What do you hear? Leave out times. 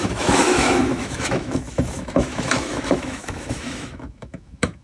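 A cardboard Nike shoebox being slid out of its cardboard sleeve and handled, in several long stretches of rubbing and scraping with a few sharp taps.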